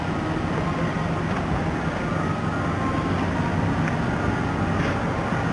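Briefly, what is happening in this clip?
Steady low rumble of a marine engine over a constant noisy hiss of wind and water.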